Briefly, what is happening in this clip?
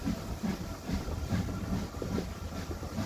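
GWR Castle-class steam locomotive Pendennis Castle working a train, heard from the carriages behind it: a steady exhaust and running noise with the clatter of the rail joints.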